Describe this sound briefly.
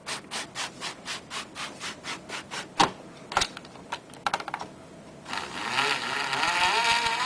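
BMW panorama sunroof glass-panel drive cable being worked out of its guide.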